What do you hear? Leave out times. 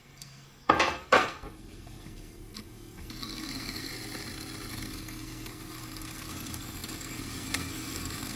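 Electric potter's wheel running steadily while a small metal loop tool scrapes the turning clay of a moon jar, trimming its surface.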